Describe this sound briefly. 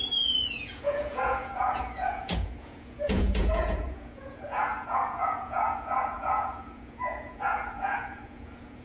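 A dog vocalizing in runs of short pitched yelping calls.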